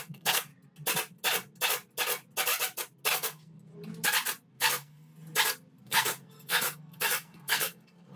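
Pneumatic impact wrench fired in about twenty short, sharp bursts, two to three a second, as it works bolts on an aluminium four-cylinder engine block.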